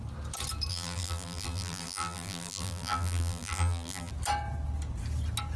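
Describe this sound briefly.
Stamped steel brake-pad hardware clips being pressed and snapped into a 2008 Honda Accord's front caliper bracket: scattered sharp metallic clicks and clinks, a few with a short ring, over a steady low hum.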